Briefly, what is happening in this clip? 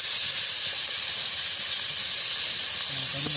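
Sliced onions and curry leaves frying in hot oil in an iron kadai: a steady sizzle.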